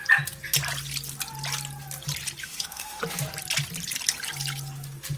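Water running and splashing in a steel basin as raw chicken pieces are rubbed and turned by hand, with sharp knocks and splashes as the meat moves against the bowl. A low hum comes and goes.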